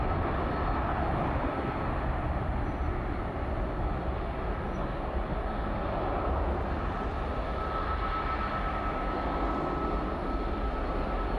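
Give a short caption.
Boeing 737 jet engines running at high thrust on the runway: a loud, steady jet noise with a fan whine held at one pitch.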